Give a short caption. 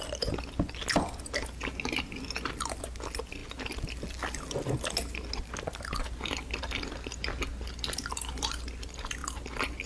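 Close-miked chewing and biting, a person eating a soap-bar-shaped piece dipped in ketchup, with many sharp mouth clicks over a steady low hum.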